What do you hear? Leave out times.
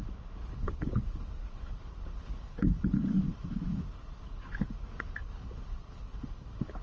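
Muffled underwater sound of lake water moving around a submerged camera.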